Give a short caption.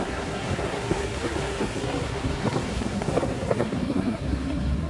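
Bass boat under way on its motor, with a steady low rumble and wind buffeting the microphone in irregular gusts.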